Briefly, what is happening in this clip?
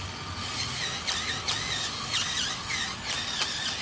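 A brush scrubbing a car tyre and wheel rim, with high squeaking that wavers in pitch. It comes in two long stretches.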